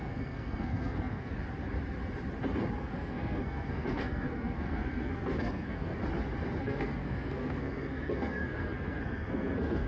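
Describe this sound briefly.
Hankyu 3300 series electric train heard from inside, behind the driver's cab: a steady running rumble with wheels clacking over rail joints.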